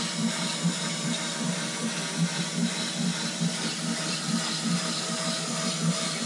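CNC router spindle running with an end mill roughing a wooden pattern, the cut throbbing unevenly several times a second over a steady hum and hiss.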